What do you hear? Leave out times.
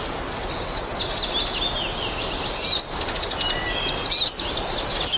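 Small birds chirping and twittering: many quick high chirps and trills in busy spells.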